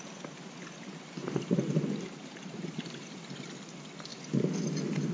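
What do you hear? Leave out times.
Handling noise from a baitcasting reel and rod worked close to the microphone.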